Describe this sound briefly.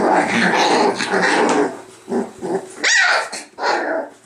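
Whippet puppies play-fighting, growling and yapping in a long, busy run, broken by a few sharp high yelps.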